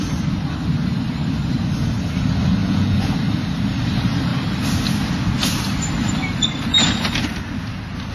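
Busy city street traffic near tram lines, a steady low rumble of passing vehicles, with a few sharp clicks and a brief high squeal about six to seven seconds in.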